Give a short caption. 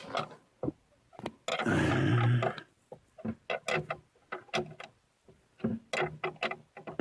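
A wrench turning a nut on the bolt that cinches a mantle beam to a wooden 2x6: scattered metal clicks, knocks and scrapes in irregular bursts, with rustling handling noise.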